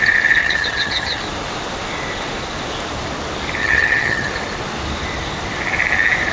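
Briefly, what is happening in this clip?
Trilling, frog-like calls in three bouts.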